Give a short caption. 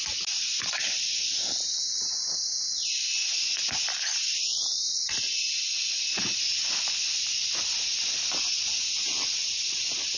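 Steady high-pitched hiss of outdoor rural ambience, broken by scattered sharp clicks and knocks.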